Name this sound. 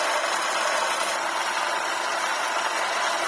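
wood lathe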